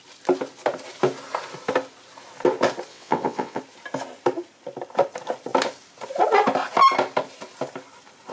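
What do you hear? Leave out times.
Clear plastic instrument-cluster cover handled by gloved hands while a plastic piece is pulled off it.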